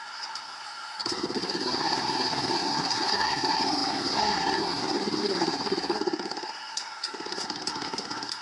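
Milling machine end mill cutting into the workpiece with a dense, rapidly pulsing buzz that starts about a second in. The cut stops just before seven seconds, then resumes as a shorter, quieter pass with a few sharp ticks, over the steady hum of the running machine. This is a light relief cut being milled near a screw thread.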